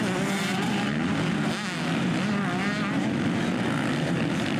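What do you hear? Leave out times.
A pack of motocross bikes racing on a dirt track, several engines revving and running together with their pitch rising and falling as riders accelerate and shift.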